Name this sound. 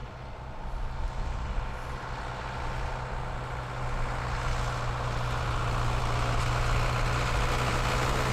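tractor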